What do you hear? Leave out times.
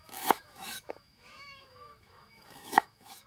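Kitchen knife chopping ginger on a thick wooden chopping board: about six sharp, separate knocks.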